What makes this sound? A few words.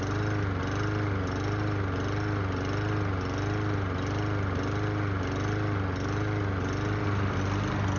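lawn mower engine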